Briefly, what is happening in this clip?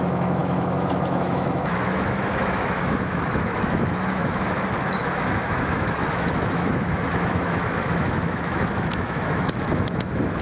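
M109 self-propelled howitzer's diesel engine running as the tracked vehicle creeps along steel railway flatcars.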